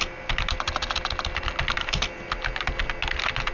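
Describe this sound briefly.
Keys of a vintage Compaq computer keyboard clacking in three bursts of fast typing.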